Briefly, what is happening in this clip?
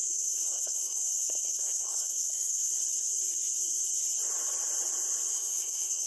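Steady, high-pitched drone of an insect chorus, unbroken and even in level throughout.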